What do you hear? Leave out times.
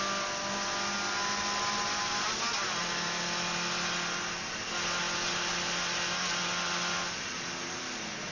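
Suzuki Swift race car's four-cylinder engine heard from inside the cabin, revving hard under full throttle. Its pitch climbs in each gear and drops back at each shift.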